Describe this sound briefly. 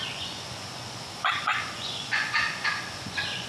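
Wild turkey yelping.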